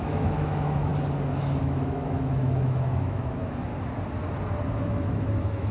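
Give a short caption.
Tram running, heard from inside the passenger car.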